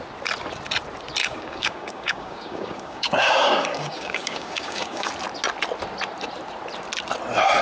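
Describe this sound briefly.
A person slurping chewy spicy cold jjolmyeon noodles in about five loud, short slurps, with wet chewing and lip-smacking clicks between them.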